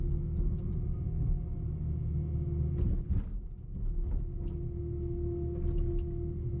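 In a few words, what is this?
excavator engine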